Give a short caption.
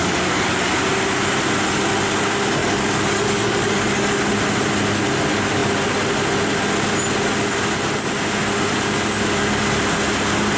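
Truck engines running and vehicles passing at close range.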